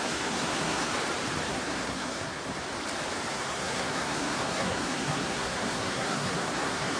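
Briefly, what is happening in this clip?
Ocean surf breaking and washing through shallow water around waders: a steady rushing with no breaks.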